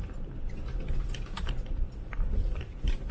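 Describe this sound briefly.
Jeep Wrangler driving on a rough snowy track: a steady low rumble of engine and tyres with many scattered clicks and rattles.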